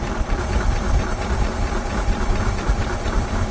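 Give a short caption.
Ford 390 FE V8 idling with its valve covers off: a steady rapid clatter from the valvetrain and a wet, hissing splash of oil flowing over the rocker arms.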